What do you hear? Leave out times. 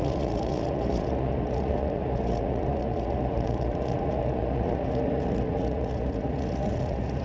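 2018 Aston Martin Vantage's twin-turbo V8 under hard acceleration, heard from inside the cabin.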